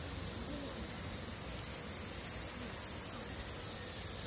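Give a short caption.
A steady, high-pitched chorus of summer cicadas over a low background rumble.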